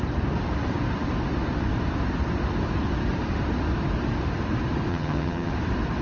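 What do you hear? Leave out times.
Steady rush of water pouring from a dam spillway gate and running as fast current through the river below, an even roar that does not change.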